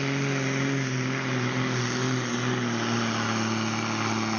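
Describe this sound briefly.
Modified pulling tractor's diesel engine running flat out as it drags a weighted pulling sled down the track.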